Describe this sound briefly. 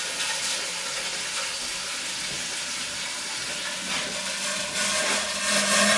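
Steam hissing out of a vent pipe.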